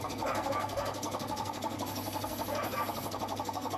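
Air compressor running with a fast, steady pulsing, feeding a paint spray gun. A hiss of compressed air from the spray gun comes about halfway through.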